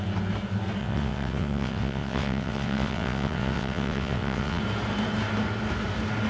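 Racing hydroplanes' two-stroke outboard engines running at a steady, moderate drone as the boats cruise past after the finish, with little change in pitch.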